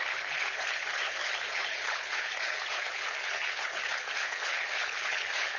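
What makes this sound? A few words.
applause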